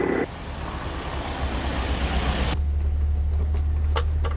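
Helicopter rotor noise that cuts off about half a second in, then a steady hiss, then from near three seconds a low, steady engine hum inside a vehicle with a few light clicks.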